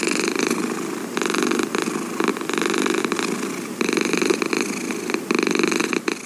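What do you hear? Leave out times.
A domestic cat purring steadily, a fast rhythmic pulsing that runs on without a break.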